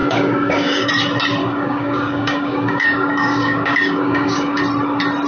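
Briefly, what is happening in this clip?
Steel ladle clinking and scraping against the pressure cooker as thick coconut milk is stirred into a vegetable stew.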